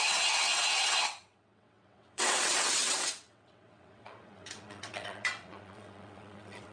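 Compressed-air blow gun blasting chips out of a head-stud hole being tapped in an engine block: one long hiss that stops about a second in, then a second shorter blast near the middle. A few light clicks of tools being handled follow.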